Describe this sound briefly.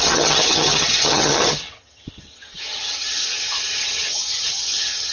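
Toilet cistern's float fill valve refilling the tank after a flush: a steady hiss of inflowing water with a faint whistling tone.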